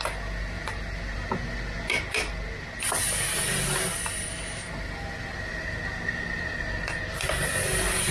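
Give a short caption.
Sharp metallic taps of a small hand hammer on crystal and a metal tray, in quick clusters of two to four, with two longer stretches of hissing noise, over a steady high hum.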